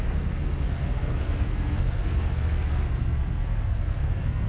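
ATV engine running steadily under load, its tyres spinning in a deep mud hole.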